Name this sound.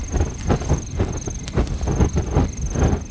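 cannon fuse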